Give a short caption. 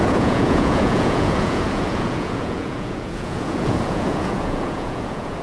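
Ocean surf.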